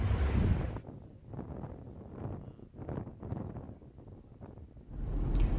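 Street noise with wind on the microphone, falling away after about a second to a quieter gusting hiss; near the end a steady low rumble of a car driving, heard from inside the cabin.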